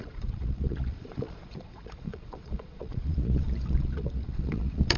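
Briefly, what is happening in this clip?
Wind buffeting the microphone and small waves slapping against a plastic kayak hull.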